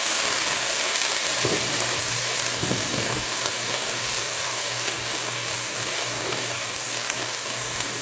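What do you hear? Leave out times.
Onions, scallions and freshly added pounded garlic and pepper sizzling in hot oil in a nonstick frying pan, stirred with a spatula that knocks lightly against the pan a few times.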